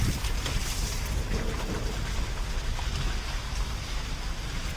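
Wind buffeting a phone's microphone outdoors, a steady, loud, fluctuating low rumble under a steady hiss.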